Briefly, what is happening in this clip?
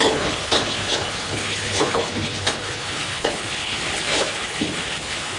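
Sliced pork sizzling in hot oil in an aluminium wok as it is stir-fried with a metal ladle. The ladle clinks and scrapes against the pan several times.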